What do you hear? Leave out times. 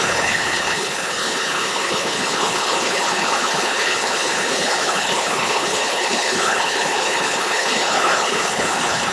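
Hair dryer running steadily, blowing wet fluid acrylic paint out across a canvas to spread it into a bloom.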